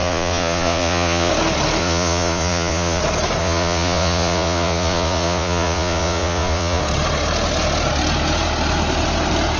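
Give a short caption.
Sonalika 750 tractor's diesel engine running steadily at low throttle while pulling a pipeline trench-digging machine through the soil.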